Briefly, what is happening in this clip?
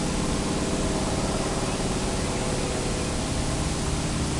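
FPV multicopter's electric motors and propellers droning steadily in low, slow flight, a stack of steady tones that wavers a little with throttle and grows gradually louder.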